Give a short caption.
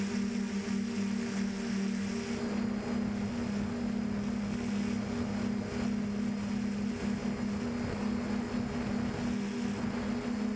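DJI Flamewheel 450 quadcopter's electric motors and propellers buzzing close to the onboard camera, a steady whine whose pitch shifts with throttle.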